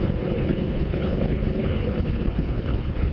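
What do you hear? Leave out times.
Nissan 240SX driving on the road, heard from a camera mounted low on the outside of the car.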